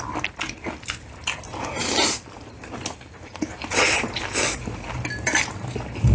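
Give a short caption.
Close-up eating sounds of fried chicken and spaghetti: biting and chewing, with utensils clicking against plates.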